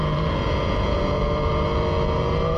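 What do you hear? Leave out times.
A 2018 Triumph Street Triple 765 RS's inline three-cylinder engine running through a Yoshimura Alpha T exhaust while riding. The pitch climbs as the bike accelerates and drops each time the throttle eases or it shifts, several times over.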